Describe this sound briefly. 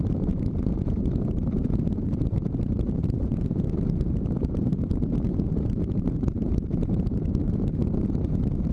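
Steady low rumble of wind buffeting a helmet-mounted camera's microphone on a moving motorcycle, with the motorcycle's engine running beneath it at an even pace.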